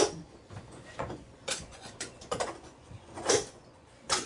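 About seven sharp knocks, irregularly spaced, as an overhead boat window panel is struck and pushed from below to break it free of its old caulk bedding.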